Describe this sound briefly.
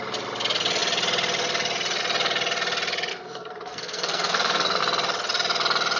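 Stationary YH 208 jigsaw machine running with a steady hum, its reciprocating blade cutting through stacked wood pieces.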